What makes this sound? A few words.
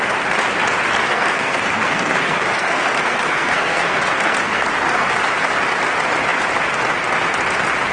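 applause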